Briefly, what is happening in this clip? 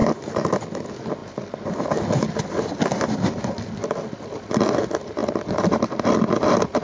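Rustling and scraping of a stitched strip of non-woven fabric being handled and rubbed between fingers close to the microphone, in uneven bursts with a few sharper clicks.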